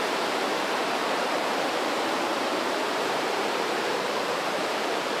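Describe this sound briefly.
The Breitach river rushing through a narrow rock gorge: a steady, loud rush of fast-flowing water with no break.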